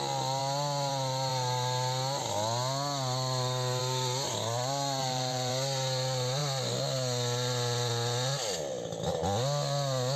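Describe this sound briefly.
Two-stroke chainsaw cutting into the trunk of a rubber tree, its engine pitch wavering up and down as the chain loads and frees in the cut.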